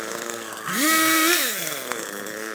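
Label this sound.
chainsaw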